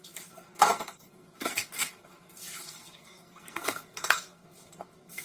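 Dishes clattering as plastic bowls, cups and glasses are set into a dishwasher's wire racks: a handful of sharp knocks, the loudest about half a second in. Near the end comes a short hiss of water at the sink.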